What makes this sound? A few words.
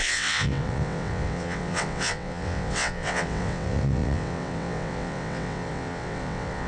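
rifle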